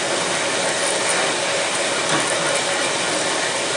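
Steady hiss of background room noise, with a few faint light ticks as the balsa wingtip is handled against the film-covered stabilizer.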